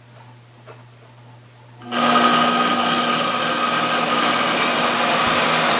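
Salvaged treadmill DC motor, run from the treadmill's control board, switching on about one and a half seconds in and running steadily with a whine. It starts only after a short delay, which may be from old wiring. Before it starts there is only a faint hum.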